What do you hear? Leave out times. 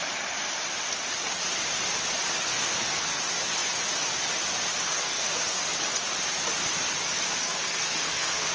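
Steady rushing noise.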